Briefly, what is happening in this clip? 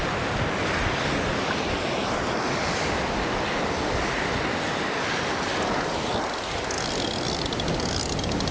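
Ocean surf breaking on the beach with wind rushing on the microphone, a steady, even noise.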